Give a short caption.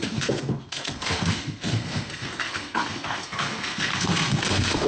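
A dog's claws clicking and scrabbling on wooden stairs as it climbs.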